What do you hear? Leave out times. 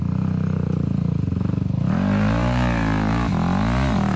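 Dirt bike engine working under heavy load on a steep rocky climb, revved hard and falling back several times as the rider struggles up.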